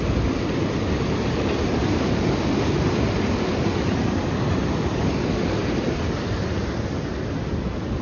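Steady rushing of water, like a mountain stream, with a single thump right at the start.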